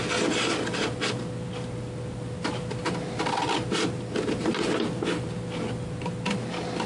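Scissors snipping through a folded sheet of paper along its fold: a series of short cuts with paper rustle, pausing about one and a half seconds in, then resuming.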